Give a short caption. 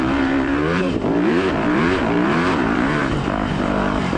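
Motocross bike engine revving hard and easing off again and again under the rider's throttle.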